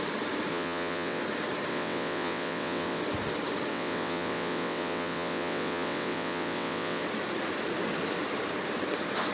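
Steady rushing background noise with no distinct events, and a brief faint click about nine seconds in.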